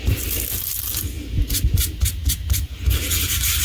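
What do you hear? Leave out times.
Foam ink blending tool rubbed back and forth over embossed cardstock, laying ink on the raised surface: a dry, scratchy swishing in runs of quick strokes with short pauses between, and a few brief knocks.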